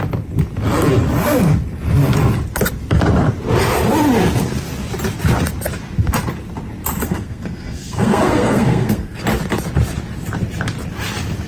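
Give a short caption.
Zipper of a Qantas Centenary hard-shell suitcase being pulled open in several rasping runs around the case, mixed with clicks and knocks from the zip pulls, the combination-lock latch and the shell being handled.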